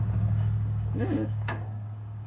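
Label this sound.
motor vehicle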